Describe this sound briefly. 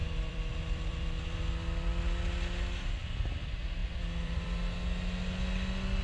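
2013 Yamaha FZ8's inline-four engine through an SC-Project carbon oval exhaust, pulling up through the gears while riding: the pitch climbs in each gear and drops at each of several upshifts. Heavy wind rumble on the microphone.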